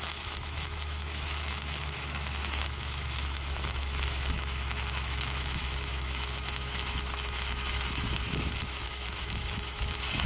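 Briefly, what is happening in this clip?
Electric arc welding on steel: a few knocks.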